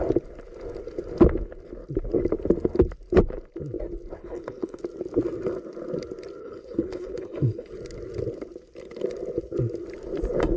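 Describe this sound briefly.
Muffled underwater water noise picked up through an action camera's waterproof housing during a night snorkel, with sharp clicks and knocks scattered throughout, a few of them loud.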